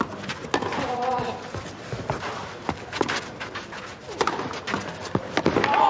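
Tennis rally on a clay court: the ball struck back and forth by the rackets, a sharp pop about once a second, with a brief voice sound between the strikes.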